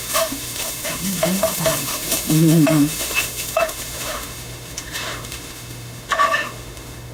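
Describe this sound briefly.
Scrambled eggs sizzling in a nonstick wok while a slotted spatula stirs and scrapes them, with clicks and knocks of the spatula against the pan.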